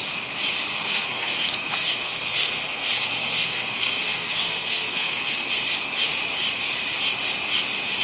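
Chorus of crickets chirping steadily: a continuous high trill with evenly repeating chirps over it.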